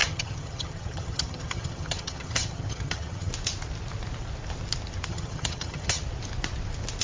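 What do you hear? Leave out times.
Steady crackling.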